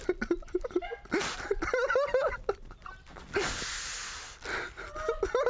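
Wordless vocal sounds from a person, a voice rising and falling, then a loud breathy burst like a sharp gasp or exhale lasting about a second, a little before the end.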